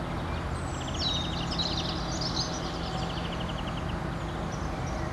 berlin: friedhof stubenrauchstraße - the city, the country & me: cemetery stubenrauchstraße
birds vs. excavators of a construction site close to the cemetery
the city, the country & me: april 10, 2013
Deutschland, European Union, 10 April 2013, 12:30